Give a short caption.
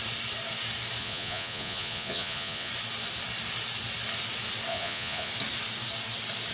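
Sliced onions and green and red bell peppers sizzling as they sauté in pork drippings in a metal skillet, a steady frying hiss with a few light clicks from stirring.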